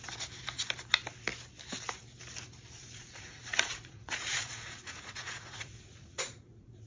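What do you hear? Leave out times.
Paper rustling and sliding as a journaling card is tucked into its envelope pocket and the journal's paper pages are turned, with irregular soft crinkles and light taps.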